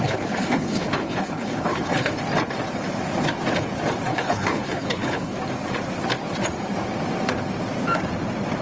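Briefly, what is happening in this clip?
Mack automated side-loader garbage truck's engine running steadily while its hydraulic arm grabs and tips wheeled trash carts.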